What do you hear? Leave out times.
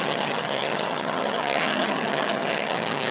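Several dirt-track modified race cars running laps together, their engines overlapping, with pitches rising and falling as the cars go around.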